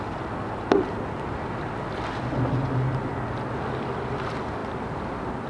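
A boat engine running with a low, steady hum over wind and water noise. One sharp knock about half a second in is the loudest sound.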